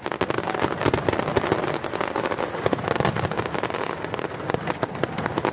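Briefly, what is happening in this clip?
New Year fireworks display: a dense, continuous run of bangs and crackling bursts.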